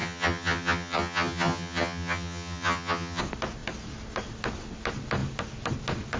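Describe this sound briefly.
Chalk writing on a blackboard.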